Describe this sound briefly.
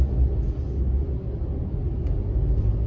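Car road and engine noise heard from inside the cabin.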